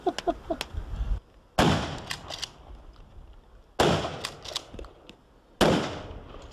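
Three gunshots on a target range, about two seconds apart, each followed by a short echo.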